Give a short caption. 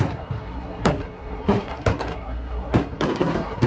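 Aerial fireworks bursting overhead, a rapid, uneven run of bangs and crackles over a low rumble.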